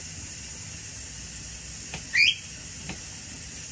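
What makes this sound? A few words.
bird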